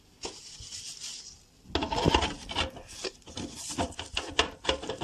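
Rustling and rubbing of a plastic glove and paper towel against a popcorn maker's plastic lid as it is handled and fitted, with a quick run of small clicks and knocks. It starts about one and a half seconds in.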